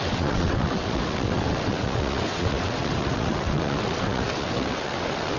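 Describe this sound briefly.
Steady rushing of wind through a smoky conifer forest.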